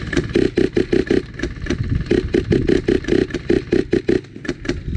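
Shots from an HPA airsoft rifle, an ARP9 driven by a PolarStar Fusion Engine, fired in quick succession at about five or six a second. They come in two strings with a brief break about two seconds in, and a few last shots near the end.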